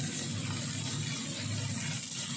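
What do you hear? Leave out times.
Whole shell-on shrimp frying in a pan with garlic: a steady sizzle, with scattered clicks and scrapes of a utensil against the pan as the shrimp are stirred and turned.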